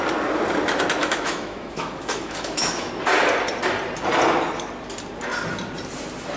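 Engine assembly-line workshop noise: scattered light metallic clicks and knocks from work on an aluminium V8 block in its assembly fixture, with two short rushing, hiss-like bursts about three and four seconds in, over a steady factory hum.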